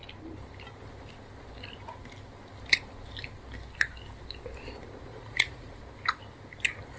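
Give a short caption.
Close-miked chewing of rice and chicken curry eaten by hand, with about a dozen sharp, wet mouth clicks scattered through it.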